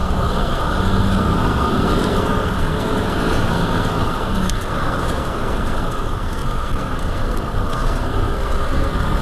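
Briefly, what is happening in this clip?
Mercedes-Benz Citaro C2 city bus's OM936 six-cylinder diesel idling at a standstill, heard from just behind the bus.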